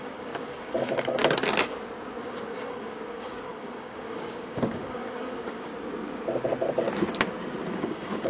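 Honeybees buzzing steadily around an open top-bar hive, swelling louder three times as bees fly close by. A few sharp wooden knocks come as hive parts are handled.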